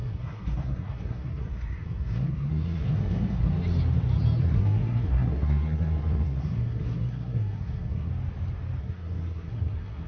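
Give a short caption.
City street traffic rumble.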